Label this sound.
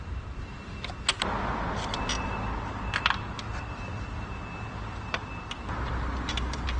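hand tools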